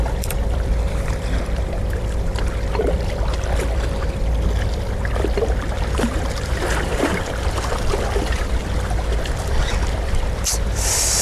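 Wind rumbling on the microphone over small waves lapping against jetty rocks. A sharp click comes near the end, then a brief hiss.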